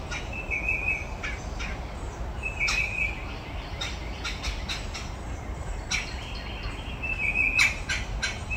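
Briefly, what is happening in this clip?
Wild birds singing in the trees.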